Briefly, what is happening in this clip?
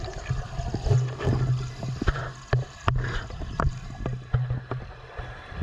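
Underwater sound through an action camera's housing during a diver's slow ascent: a steady muffled low rumble, with frequent sharp clicks and pops throughout.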